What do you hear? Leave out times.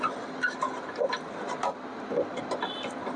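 Metal parts of an old gas stove being unscrewed and handled: scattered light clicks and taps, a few with a brief metallic ring, at irregular intervals.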